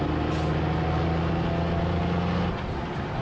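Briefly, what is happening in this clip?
Mercedes-Benz Unimog diesel engine heard through its new twin vertical exhaust stacks while the truck drives and accelerates. The engine note climbs.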